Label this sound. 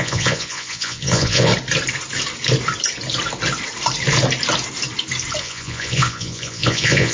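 water tap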